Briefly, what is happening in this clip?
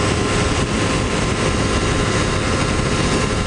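Kawasaki Ninja 250R's parallel-twin engine held at steady high revs on a flat-out top-speed run, with wind rushing past the microphone.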